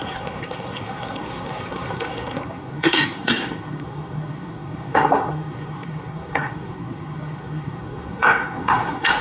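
Water poured from a glass jug into a glass bowl for nearly three seconds. Then come sharp clinks and knocks of glassware and dishes handled on the counter: two about two and a half seconds in, another two seconds later, and three close together near the end.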